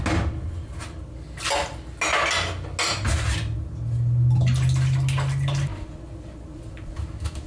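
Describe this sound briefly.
Kitchen handling sounds: glass bottles and dishes clinking and knocking against a counter, in many short sharp knocks.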